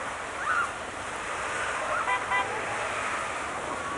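Steady outdoor wind noise on the microphone with faint distant voices. About two and a half seconds in, a short high-pitched pulsing sound stands out briefly.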